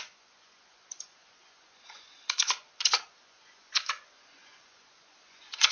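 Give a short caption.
Mechanical keyboard typing.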